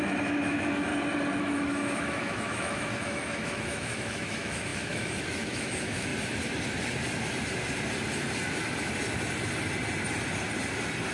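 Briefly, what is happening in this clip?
Heavy freight train of gondola wagons rolling past at speed: a steady rumble of wheels on rail with clickety-clack over the joints. It is louder.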